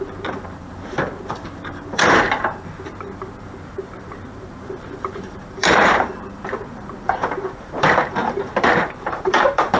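Plastic front grille of a 2004 Chevrolet Express van being pried loose by hand: two sharp snaps of its retaining clips, about one and a half and five and a half seconds in, then a run of smaller plastic clicks and knocks near the end.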